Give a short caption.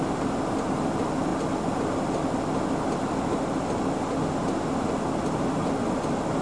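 City bus engine idling while the bus stands still: a steady, even hum heard inside the cabin.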